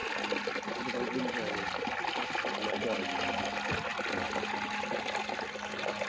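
Shallow water trickling and splashing through a fine mesh net trap in a mud channel, with many small crackling splashes throughout.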